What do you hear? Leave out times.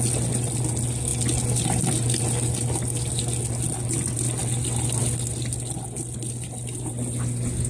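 Water pouring and splashing into the basket of a top-load washing machine as it fills, over a steady low electric hum from a washer's motor or pump.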